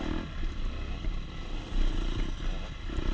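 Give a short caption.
Two-stroke 250 SX dirt bike engine under race load, its sound rising and falling with the throttle, with frequent sharp clattering knocks as the bike goes over rough ground.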